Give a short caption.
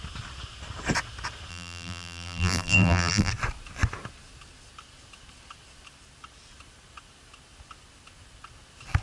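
A dog in the vehicle's cab making sounds, with clicks and rustles of movement.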